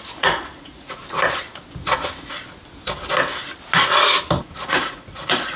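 Chef's knife slicing a tomato on a plastic cutting board: the blade cuts through the fruit and taps the board in an uneven series of sharp strokes, roughly one a second, with a longer stroke a little past the middle.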